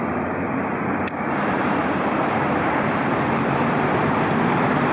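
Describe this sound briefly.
Steady street traffic: cars and other vehicles passing.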